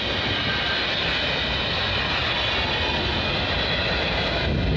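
A manifest freight train's tank cars and covered hoppers rolling past, making a steady rush of steel wheels on rail. A deeper rumble comes in near the end.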